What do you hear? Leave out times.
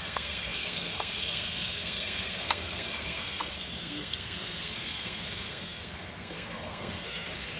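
Steady outdoor background hiss with a few faint clicks.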